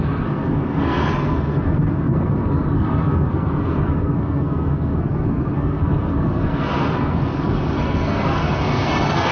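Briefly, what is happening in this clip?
Car driving along a town street: steady engine and road noise.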